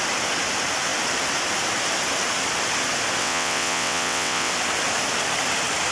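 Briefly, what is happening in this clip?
Small waterfall pouring over a rock face into a pool: a steady rush of falling water.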